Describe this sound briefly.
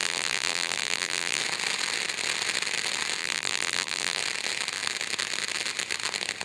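Pyro Demon "Amazing Fountain" consumer firework fountain spraying sparks with a loud, steady hiss and crackling.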